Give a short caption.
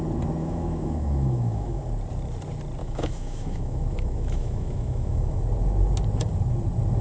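Mercedes CLA 220 CDI's 2.1-litre four-cylinder diesel running near idle, heard from inside the cabin while the car rolls at walking pace. Its low hum rises and falls a little in pitch.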